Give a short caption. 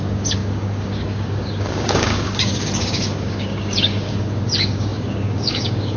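House sparrows chirping in many short high notes, with bursts of wing flapping now and then as birds flutter to and from a feeding dish.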